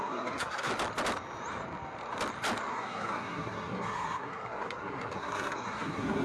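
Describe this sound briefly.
Electric 1/10 Xray T4 touring car heard from on board: a 13.5-turn stock brushless motor whining over loud tyre, drivetrain and wind noise, its pitch gliding up and down as the car speeds up and brakes through the corners.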